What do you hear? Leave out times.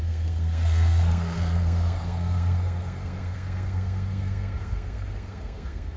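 A motor vehicle's engine rumbling past.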